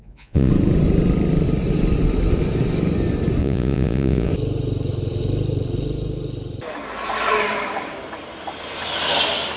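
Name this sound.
vehicle engine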